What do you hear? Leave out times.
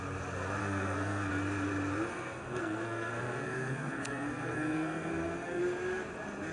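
Folcar race cars running on track, their engine notes climbing in pitch several times as they accelerate, over a steady background of engine noise.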